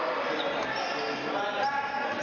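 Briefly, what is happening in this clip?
Basketball game in a large, echoing gym: indistinct voices of players and spectators throughout, with the ball bouncing on the hardwood floor and other short knocks of play.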